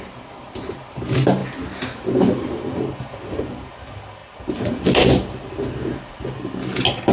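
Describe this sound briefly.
Plastic K'nex digger model knocking and clattering on a wooden table as it is picked up, turned around and set down: a few scattered knocks.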